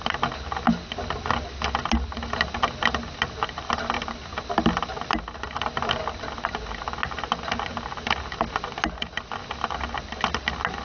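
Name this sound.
rain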